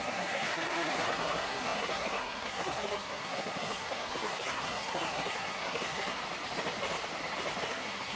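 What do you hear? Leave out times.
Container freight train hauled by an EF210 electric locomotive passing close by: a loud, steady rumble with the regular clickety-clack of the wagons' wheels over the rail joints.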